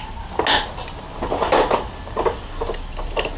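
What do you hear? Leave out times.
Loose bike parts (the charger, mirrors and pedals) being handled and lifted out of a wire basket: a few sharp knocks and clinks.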